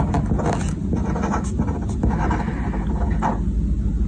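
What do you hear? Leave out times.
A pen writing on paper.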